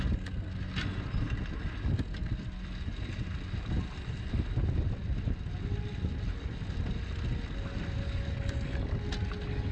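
Wind buffeting the microphone on a moving long john cargo bike, with steady road rumble and a few light clicks and rattles from the bike.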